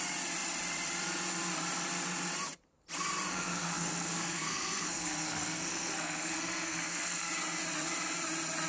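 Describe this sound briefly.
DeWalt DCD777 20V cordless drill running on its high speed setting, boring into wood with a dull hole saw.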